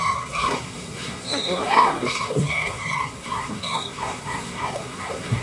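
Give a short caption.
An animal's high whining cries.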